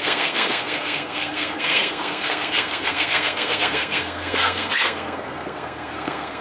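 Flat bristle brush scrubbing oil paint onto a stretched canvas in quick back-and-forth strokes, a few strokes a second, the last ones the loudest, stopping about five seconds in.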